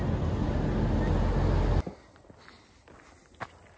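Outdoor roadside ambience with a heavy low rumble that cuts off abruptly about halfway through. A much quieter stretch follows, with a few faint clicks.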